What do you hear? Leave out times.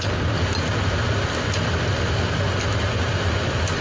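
Steady whirring hum of a running household appliance.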